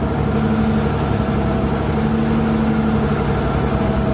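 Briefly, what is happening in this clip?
Turbocharged BMW E46 M3's straight-six engine idling steadily, heard from inside the stripped race-car cabin.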